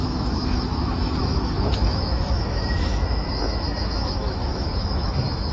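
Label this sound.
insects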